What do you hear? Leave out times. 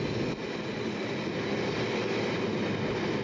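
Freight train wagons rolling past, a loud, steady rumble of steel wheels on the rails with clicks as they cross the rail joints.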